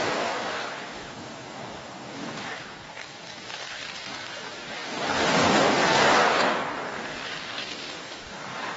Plage Cap Mala, Cap D'Ail, France - close waves & pebbles
Sitting on a rock in front of the sea, you can hear the waves fizzing and then trickling through the pebbles as they recede.